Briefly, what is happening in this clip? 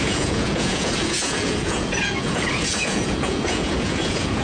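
Freight train of boxcars and tank cars rolling past close by: a steady rumble and clatter of steel wheels on the rails, with brief high wheel squeals now and then.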